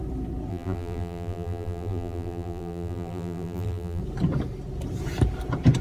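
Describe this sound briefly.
Steady low hum inside a car.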